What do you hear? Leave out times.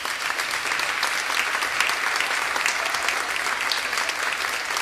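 Audience applauding.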